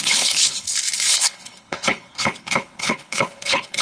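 Kitchen knife working a brown onion on a wooden chopping board: a crackly rasp of the dry papery skin being cut and peeled for the first second and a half, then quick even strokes of the blade through the onion onto the board, about four a second.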